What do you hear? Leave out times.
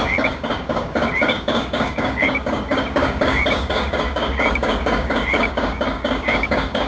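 Frogs croaking in a steady, repeating rhythm. For most of the clip a heavy vehicle engine runs loudly over them with a fast thudding beat.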